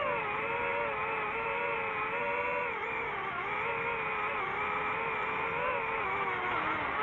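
DJI FPV quadcopter's electric motors and propellers whining steadily in flight, the pitch wavering up and down slightly as the throttle changes.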